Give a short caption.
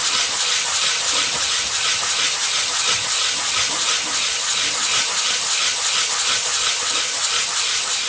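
A cut stone is rubbed by hand across a wet, worn diamond lapping disc, grinding it flat in a slurry of water and grit. It makes a steady, gritty, wet hiss with an even pulse from the quick back-and-forth strokes.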